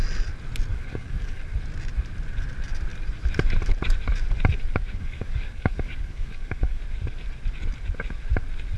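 Mountain bike riding fast down a dirt trail, with a steady rumble of wind on the microphone and tyre noise. From about three and a half seconds in, a run of sharp, irregular clicks and knocks as the bike rattles over bumps.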